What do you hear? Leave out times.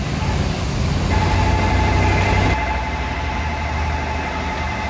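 Level-crossing warning bell ringing steadily over a rumble of road traffic.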